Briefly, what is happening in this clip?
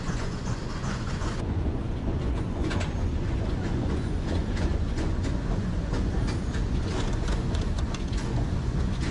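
Train running on the track: a steady rumble with frequent short clicks and knocks.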